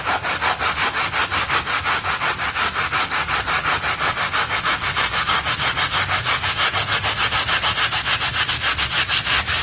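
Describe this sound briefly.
A hand scrub brush scrubbing a wet, soapy shag rug in rapid, even back-and-forth strokes.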